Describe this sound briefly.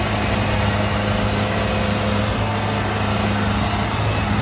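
Kubota DC68G Harves King combine harvester's diesel engine idling with a steady, even low hum.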